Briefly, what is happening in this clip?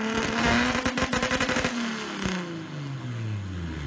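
Nissan Laurel's turbocharged RB20ET straight-six revved up against a freshly set rev limiter.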